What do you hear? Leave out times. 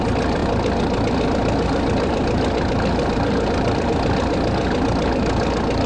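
The Hotspur IV passenger ferry's engine running steadily under way: a loud, even drone with a fast low pulsing, heard from the open deck with the wash of water alongside.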